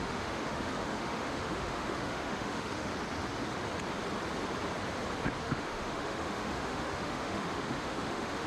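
Mountain headwater stream rushing steadily over rocks and a small waterfall into a pool, running high with rain and snowmelt. Two faint ticks come about five and a half seconds in.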